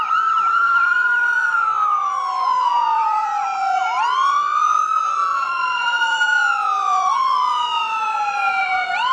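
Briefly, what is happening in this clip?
Several emergency-vehicle sirens from passing fire trucks and police vehicles sound at once, overlapping.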